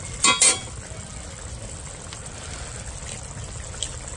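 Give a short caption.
Raw eggs tapped against a metal spatula and cracked into simmering masala gravy in a metal karahi.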